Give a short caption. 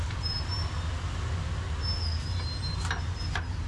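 Cleaver chopping roast duck on a thick wooden chopping block: scattered sharp knocks.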